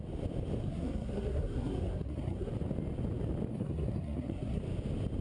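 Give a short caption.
Wind rushing over the microphone of a camera on a hang glider in flight: a loud, steady low rumble of airflow.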